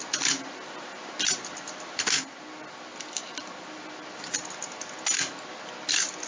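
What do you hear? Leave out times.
Plastic clicks from a Kuru Kuru Janken candy toy as its hand-shaped top is turned round by finger: about twenty sharp, irregular clicks.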